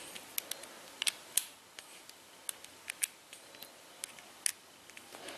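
Irregular sharp metallic clicks and taps as the CO2 magazine of an APS ACP gas blowback pistol is handled: the brass base screw is being loosened and a small CO2 cylinder is fitted.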